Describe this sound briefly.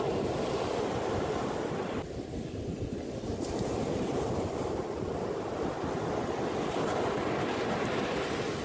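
Ocean surf breaking and washing up a sandy beach.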